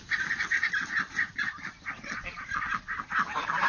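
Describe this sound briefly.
Domestic geese honking again and again, with ducks and chickens calling among them.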